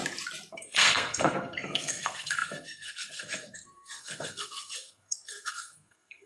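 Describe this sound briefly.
Water splashing and sloshing in a plastic basin as mussels are scrubbed clean with a scouring pad, water dripping back in as the shells are lifted out.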